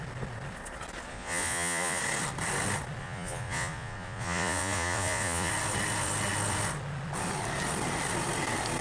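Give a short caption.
Badland 12,000 lb electric winch pulling a big log, its motor running in bursts over a steady truck engine.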